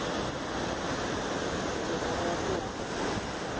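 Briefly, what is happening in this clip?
Heavy surf breaking and washing in around rocks: a continuous, steady rush of waves and foam.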